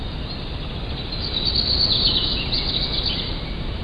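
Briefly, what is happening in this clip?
Songbirds singing in the forest.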